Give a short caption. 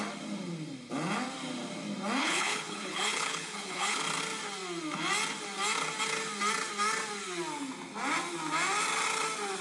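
Kawasaki ZZR 600's inline-four engine running through a GPR aftermarket exhaust.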